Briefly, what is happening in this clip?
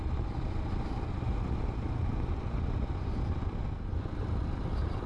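Royal Enfield Himalayan's single-cylinder engine running steadily while the motorcycle cruises along, heard with the rush of riding on the bike's onboard microphone.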